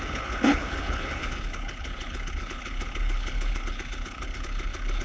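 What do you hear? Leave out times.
Dirt bike engine revving up and down over and over as the throttle is worked, with clatter and rattling from the bike over rough ground.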